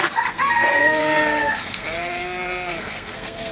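A rooster crowing: one drawn-out call in three parts, starting about half a second in, the middle part the longest and gently arched.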